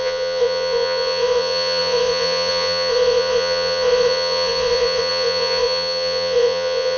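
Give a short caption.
Henry cylinder vacuum cleaner running with a steady motor whine over a rush of air as it sucks dust off an old stone wall.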